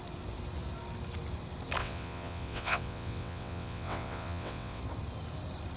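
Insects chirping: a steady, rapidly pulsing high trill, with two sharp clicks about one and a half and two and a half seconds in.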